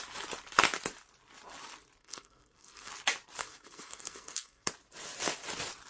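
Clear plastic clothing bag crinkling as it is handled, in irregular crackles, the sharpest about half a second in and again about three seconds in.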